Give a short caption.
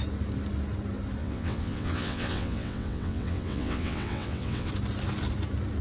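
Steady low kitchen hum.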